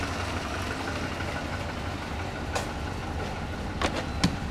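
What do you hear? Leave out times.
Alfa Romeo Giulia 1300 TI's twin-cam four-cylinder engine idling steadily with the bonnet open.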